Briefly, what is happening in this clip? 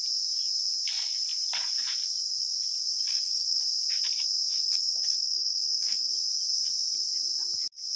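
Steady, high-pitched chorus of insects shrilling without pause, broken only by a few brief gaps.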